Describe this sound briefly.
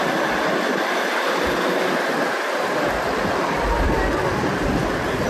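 DR2303 blue diesel railcar running on the track.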